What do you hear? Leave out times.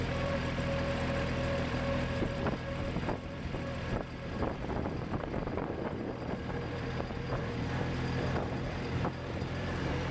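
Farm tractor engine running steadily while the tractor is driven along a road.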